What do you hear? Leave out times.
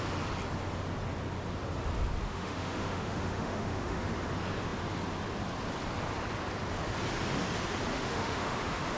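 Surf washing in and breaking on a sandy beach: a steady rushing hiss that swells and eases a little, with wind rumbling on the microphone.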